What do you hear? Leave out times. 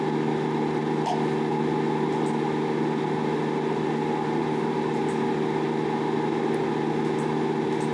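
A steady mechanical hum that does not change, with a faint click now and then.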